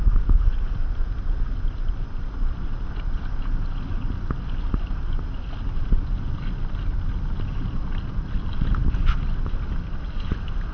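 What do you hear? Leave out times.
Water lapping and sloshing against the plastic hull of a sit-on-top kayak, with wind buffeting the microphone as a low rumble.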